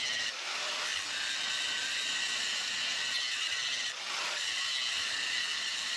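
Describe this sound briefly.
Angle grinder with a cutting disc cutting into the steel casing of a fridge compressor: a steady high-pitched whine that runs on continuously, with a few brief dips as the disc's load eases.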